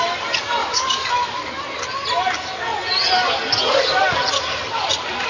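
A basketball bounced several times on a hardwood court, sharp single bounces at uneven intervals, as a player dribbles at the free-throw line. Arena crowd voices chatter underneath.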